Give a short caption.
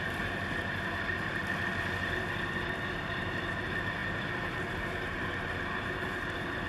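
Tugboat engines working hard against a container ship's hull.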